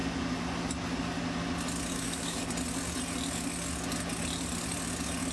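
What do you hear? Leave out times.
Steady motor hum from a cordless drill turning the arbor of a mainspring winder, with a few faint clicks early on.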